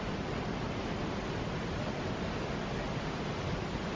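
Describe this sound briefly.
Steady rushing of High Force waterfall and the River Tees below it.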